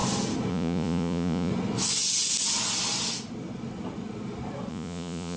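Pressure cooker hissing steam, with a loud burst of hiss about two seconds in that lasts a second and a half and then cuts off. A steady low hum runs underneath.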